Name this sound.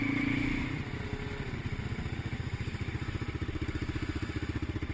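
motorcycle engine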